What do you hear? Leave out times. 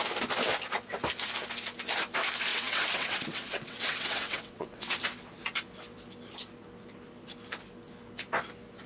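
Cardboard shipping box being opened by hand.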